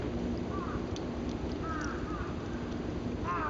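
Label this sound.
crow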